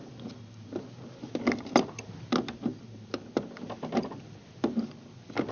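Small metal wrench clicking against the plastic fittings of a water-filter head as they are tightened: an irregular string of sharp clicks, about three a second.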